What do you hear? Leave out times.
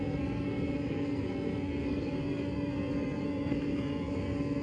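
Hitachi EX200-3 excavator's six-cylinder Isuzu diesel running steadily with a constant hum while the boom and bucket are worked.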